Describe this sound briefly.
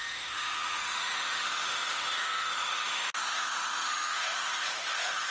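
Corded electric beard trimmer buzzing steadily as it cuts through a full beard.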